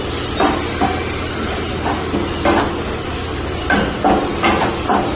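Leafy greens and green chillies frying in oil in a non-stick pan: a steady soft sizzle, with short irregular scrapes and taps as they are stirred, coming more often in the last two seconds.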